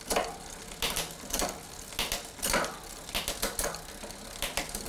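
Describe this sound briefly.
Gear changes on the Mokwheel Asphalt e-bike's 7-speed drivetrain.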